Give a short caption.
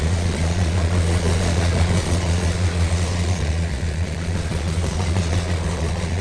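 Coal hopper cars of a freight train rolling past close by: a loud, steady rumble of steel wheels on the rails with a running clatter of wheel clacks.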